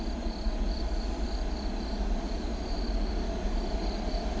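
Crickets chirping in a high trill that pulses about twice a second, over a low rumble.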